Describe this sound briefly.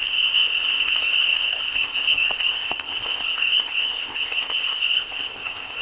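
Dense chorus of small frogs calling at a breeding pool: a continuous, high-pitched stream of many overlapping short rising calls.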